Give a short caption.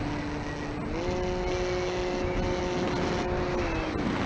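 FPV model aircraft's motor and propeller humming over rushing wind on the onboard camera's microphone.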